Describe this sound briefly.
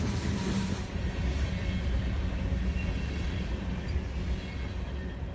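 Freight cars rolling past with a steady wheel rumble and clatter.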